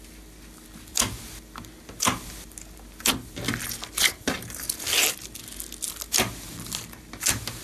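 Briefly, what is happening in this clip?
Glossy slime being pressed, squeezed and stretched by hand: sticky squelching with many sharp clicks and pops.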